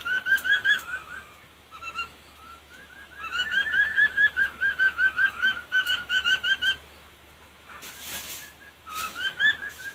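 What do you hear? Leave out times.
Laughingthrush singing.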